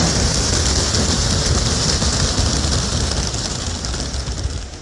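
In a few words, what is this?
pigeon flock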